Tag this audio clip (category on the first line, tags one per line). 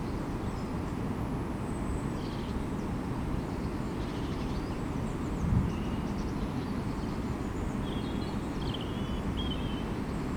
Soundscapes > Nature
alice-holt-forest
data-to-sound
sound-installation
raspberry-pi
Dendrophone
field-recording
modified-soundscape
soundscape
phenological-recording
artistic-intervention
weather-data
nature
natural-soundscape